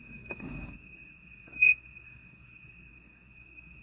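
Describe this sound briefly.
Handheld automotive diagnostic scan tool beeping as its touchscreen buttons are pressed, while stored ABS trouble codes are being erased.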